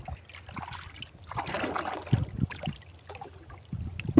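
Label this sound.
wind and water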